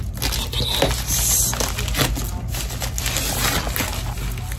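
Priority Mail envelope crinkling and rustling as hands pull and tug at it to get it open, with a couple of sharp ticks.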